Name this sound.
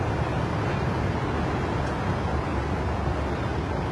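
traffic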